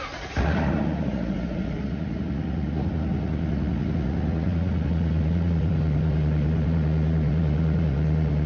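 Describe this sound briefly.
2020 Toyota Sequoia TRD Pro's 5.7-litre V8 starting through an aftermarket Corsa cat-back exhaust, heard at the tailpipe.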